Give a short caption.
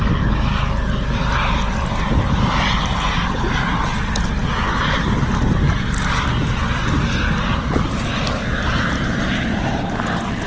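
Kayak paddling: irregular small splashes and drips as the paddle blades dip and lift from the water.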